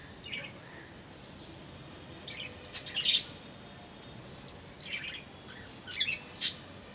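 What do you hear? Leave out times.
Caged budgerigars and cockatiels calling: short, high chirps scattered irregularly, with a handful much louder than the rest.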